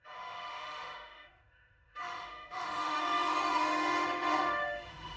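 Multi-tone locomotive air horn sounding a chord in three blasts: one of about a second, a short one, then a long one of about two seconds.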